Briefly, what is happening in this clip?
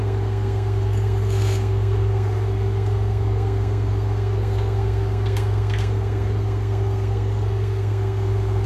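Steady electric hum of a shop fan running, with a few faint clicks of metal suspension parts being handled.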